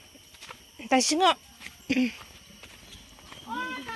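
Short wavering vocal calls about a second in and again about two seconds in, then voices speaking near the end.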